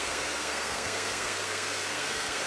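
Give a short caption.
Oxy-acetylene cutting torch burning with the cutting-oxygen lever pressed: a steady hiss of the flame and the oxygen jet from the cutting tip while the flame is adjusted for cutting.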